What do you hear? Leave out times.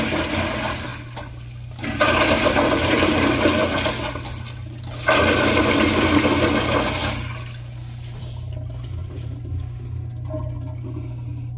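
Commercial flushometer toilet flushing into a 1960s "Standard" Instanto bowl.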